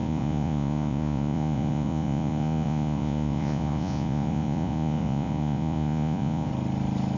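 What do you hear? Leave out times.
Small engine driving a water pump, running steadily at an even speed while a pond is pumped dry.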